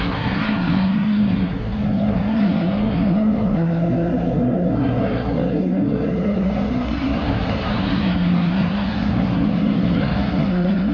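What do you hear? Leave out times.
Motorcycle engine running while riding at road speed. Its pitch climbs slowly in several stretches and drops back in steps a few times, with wind rushing over the microphone.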